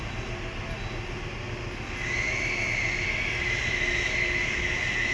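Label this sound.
machinery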